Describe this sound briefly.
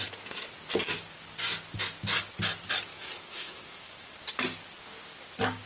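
Scratchy strokes of a pencil and a marker on foam core board, amid scattered clicks and taps of handling on a wooden workbench.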